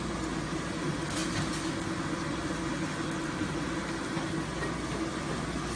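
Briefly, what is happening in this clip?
Steady rumbling roar of a commercial kitchen's gas range, its burners running under pots of meat on the boil.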